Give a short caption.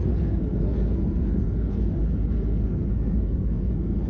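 Cabin sound of a Boeing 737-800 touching down and rolling out.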